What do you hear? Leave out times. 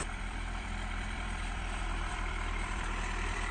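Diesel engine of a backhoe loader running steadily, a deep even drone.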